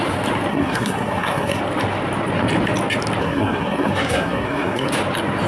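A person chewing a mouthful of rice: faint chewing with soft clicks now and then, a slightly sharper one about three seconds in.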